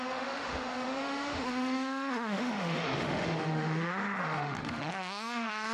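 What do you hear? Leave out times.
Ford Fiesta WRC's 1.6-litre turbocharged four-cylinder engine revved hard and dropping again and again as the car spins donuts, with tyres squealing on the tarmac.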